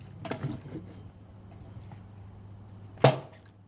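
Light clicks and knocks from handling a break-action single-shot shotgun, about half a second to a second in. A single sharp crack follows a little past three seconds, the loudest sound.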